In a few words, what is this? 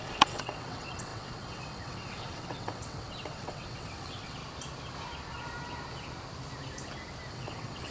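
birds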